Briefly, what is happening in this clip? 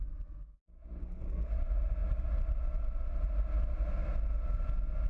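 4WD engine running as the vehicle drives through creek water, with water rushing around it.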